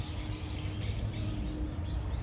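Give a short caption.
Outdoor ambience: a steady low hum with small birds chirping on and off.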